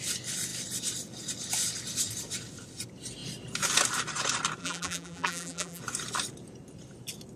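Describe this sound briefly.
Paper fast-food packaging rustling and scraping in several spells.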